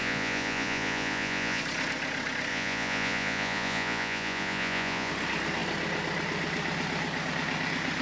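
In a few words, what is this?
tractor engine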